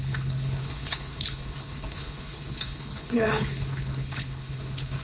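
Chili jelly beans being chewed: faint, scattered crunches, a few a second, from hard, crunchy candy.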